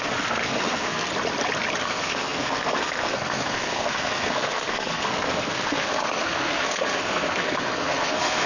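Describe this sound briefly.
Shallow stream running over stones: a steady babble of water.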